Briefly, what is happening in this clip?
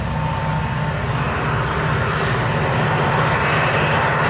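Diesel-electric locomotives hauling a steel freight train, their engines droning steadily with a low pulsing beat and growing louder as the train approaches.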